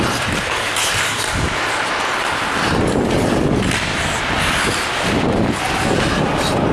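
Hockey game in play: a steady scraping hiss of skates with scattered sharp clacks of sticks and puck.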